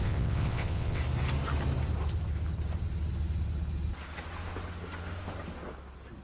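Off-road vehicle engine running with a steady low drone, dropping off sharply about halfway through and fading lower toward the end.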